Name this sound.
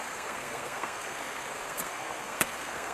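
stream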